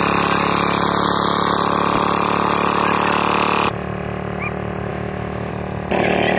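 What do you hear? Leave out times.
Small engine of a rice threshing machine running steadily, its pitch wavering up and down as it takes load.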